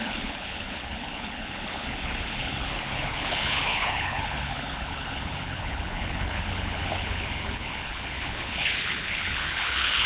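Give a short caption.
City traffic on rain-wet streets: tyres hiss on the wet road as several vehicles pass, over a steady rain hiss and a low engine rumble.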